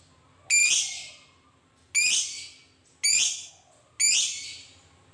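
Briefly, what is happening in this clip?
Lovebird calling.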